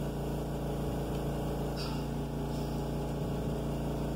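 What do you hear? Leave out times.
Steady low hum with a buzz of many even tones: background room tone.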